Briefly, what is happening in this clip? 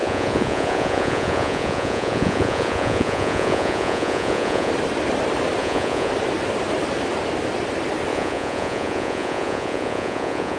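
Ocean surf breaking and washing ashore in a steady rush.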